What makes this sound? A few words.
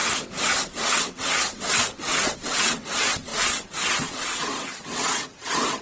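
hand saw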